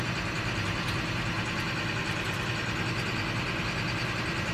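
John Deere 7530 tractor's six-cylinder diesel engine running steadily, heard from inside the cab.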